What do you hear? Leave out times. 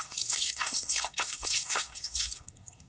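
Hands scooping wet mud and water out of a flooded hole: dense splashing and squelching in quick runs.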